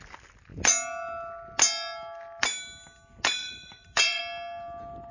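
Five single-action revolver shots, a little under a second apart, each followed by the clear ring of a hit steel plate target. The last ring carries on for over a second.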